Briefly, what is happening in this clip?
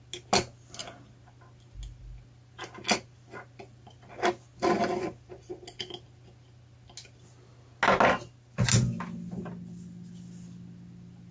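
Small metal tools clicking and clinking against a cable-TV tap's circuit board and metal housing as tweezers and a soldering iron are handled, in irregular sharp taps. A faint steady low hum runs underneath.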